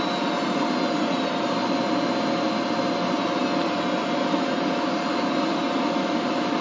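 CNC 6040 router spindle driven by its Nowforever VFD, slowing as the speed potentiometer is turned down from about 167 Hz to about 37 Hz. It gives a steady hum with a faint high whine that slowly falls in pitch.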